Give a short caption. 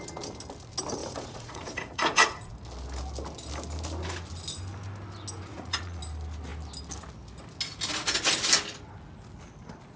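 Metal clinking, jangling and knocking from someone handling parts in a snowcat's open engine bay.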